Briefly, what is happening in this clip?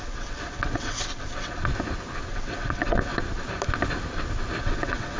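Light scratchy rustling with scattered sharp clicks and knocks.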